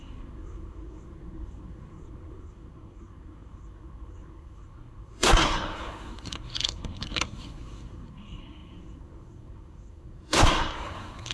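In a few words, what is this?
air rifle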